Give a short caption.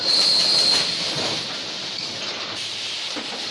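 EPS 3D wire mesh panel welding machine running, with repeated clattering from its pneumatic cylinders and welding heads.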